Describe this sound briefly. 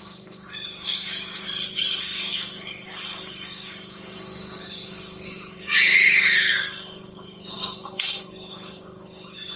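High-pitched animal calls outdoors.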